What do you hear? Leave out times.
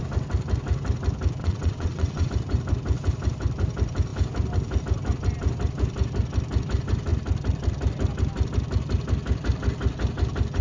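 Engine of a straw baler running steadily under load, with an even, rapid pulsing beat.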